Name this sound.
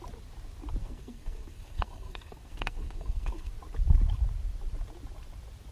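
wind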